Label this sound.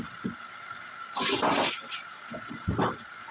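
frying garlic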